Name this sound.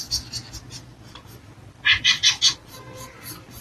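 stylus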